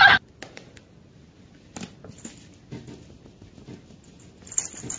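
Small bell on a cat's collar jingling as the cat moves: a few light tinkles about two and a half seconds in, then a longer run of jingling near the end.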